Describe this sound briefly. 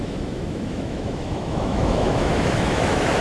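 Ocean surf breaking on a sandy beach.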